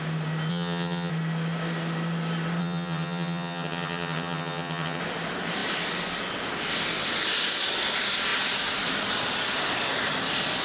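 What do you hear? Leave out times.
Boeing 787-10 airliner landing, its jet engines running on approach with a low hum that slowly rises in pitch.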